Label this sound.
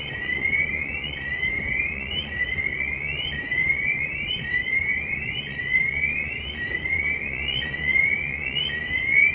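siren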